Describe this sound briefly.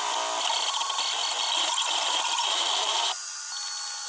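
MakerBot Replicator 2X 3D printer's stepper motors whirring and chirping as the print head moves back and forth laying down plastic.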